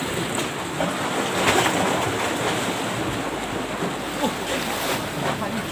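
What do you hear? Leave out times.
Sea waves washing against a rocky shore, with wind on the microphone.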